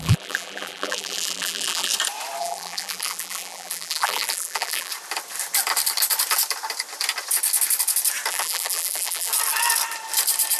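Hand screwdriver working on a ceiling electrical box: small scrapes, taps and clicks of metal screws, screwdriver tip and plastic cover plate as a 240-volt outlet is screwed in place, with a quicker run of scratchy clicks in the second half.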